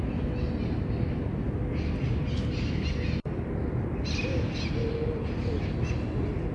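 Birds chirping with a short, low hooting call over a steady low outdoor rumble. A brief break about three and a half seconds in and another about six and a half seconds in; after the second, the rumble is louder.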